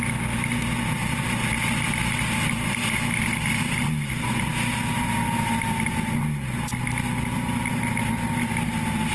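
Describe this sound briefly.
Motorcycle engine running steadily at cruising speed, heard on board with wind and road noise.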